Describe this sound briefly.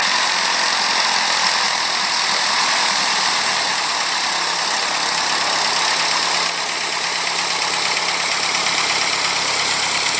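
Light aircraft piston engine of a De Havilland Moth Major biplane idling on the ground with the propeller turning.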